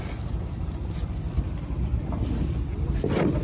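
Wind buffeting the microphone, a steady low rumble, with a short louder sound about three seconds in.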